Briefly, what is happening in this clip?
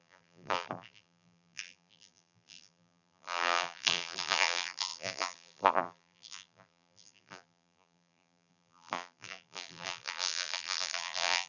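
Plastic wrap and a card-pack wrapper being torn and crinkled while a sealed hockey card box is opened, in three spells of crackling separated by quiet pauses.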